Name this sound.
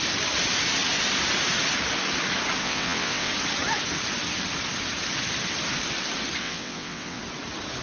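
waterfall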